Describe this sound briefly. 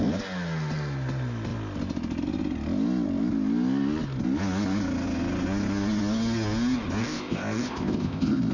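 KTM dirt bike engine running at low revs.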